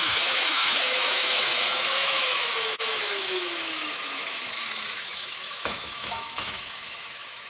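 Electric angle grinder grinding on the metal go-kart frame, then switched off about one and a half seconds in. Its motor whine falls steadily in pitch as it winds down over several seconds, and a couple of light knocks come near the end.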